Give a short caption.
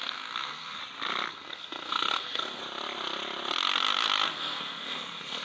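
A Yamaha motocross bike's engine, heard from the rider's helmet camera, revving up and dropping off again and again as it is ridden hard round a dirt track. Several loud bursts come at full throttle.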